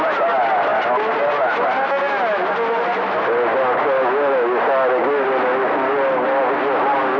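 Voices coming through a CB radio receiver on channel 28, buried in steady static hiss so that the words can't be made out. These are distant stations heard by skip.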